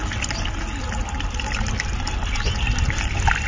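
Diesel fuel being poured steadily into a generator's fuel tank, a continuous splashing gush of liquid.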